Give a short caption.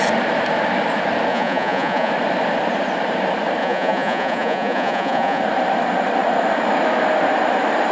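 Freight train of open wagons hauled by a Pesa Gamma class 111Ed electric locomotive rolling along the track, a steady rumble of wheels on rails.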